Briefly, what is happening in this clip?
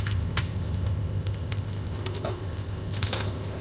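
Mini excavator's diesel engine running steadily as its rotating grapple loads brush.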